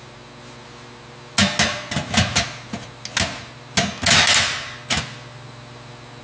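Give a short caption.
Small handling sounds: a few clicks, a run of quick scratchy strokes like a marker writing on a paper label, some thunks.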